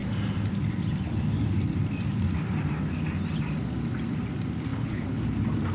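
Steady low rush of running water from a backyard pool and spa.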